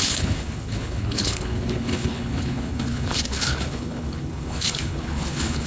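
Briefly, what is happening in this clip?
Mountain Hardwear EV3 tent fabric rustling and crinkling in irregular bursts as the tent body is pulled out of its stuff sack and handled on a groundsheet.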